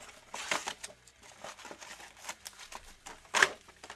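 Trading card boxes and foil-wrapped packs handled on a tabletop: irregular rustling and light knocks. The loudest come about half a second in, about three and a half seconds in and near the end.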